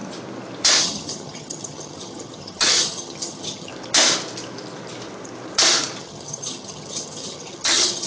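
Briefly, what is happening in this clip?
Sig Sauer M17 .177 CO2 pellet pistol firing single shots into a water-filled plastic milk jug.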